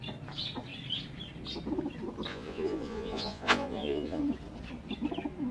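Pigeons cooing from about one and a half seconds in, over short high chirps of other birds, with a single sharp knock about three and a half seconds in.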